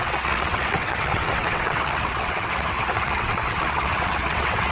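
Steady hiss of car tyres on a rain-soaked road, with a low road rumble underneath, heard from inside the moving car.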